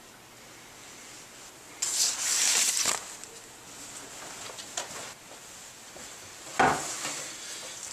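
Handling noises: about a second of rustling starting one and a half seconds in, a few light clicks, then one sharp knock near the end, the loudest sound.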